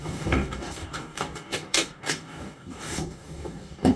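Cardboard box being handled on a table: a run of small clicks, taps and scrapes, with sharper knocks about two seconds in and again near the end.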